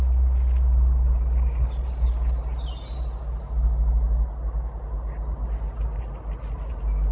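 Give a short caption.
Birds chirping in short high calls over a loud, steady low rumble.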